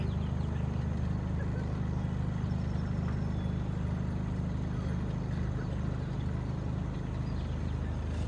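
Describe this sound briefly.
A boat's inboard engine running steadily at low speed, a low even hum with a rhythmic beat.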